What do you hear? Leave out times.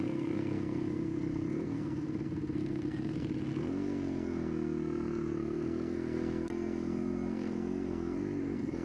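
Trail motorcycle engine running under throttle.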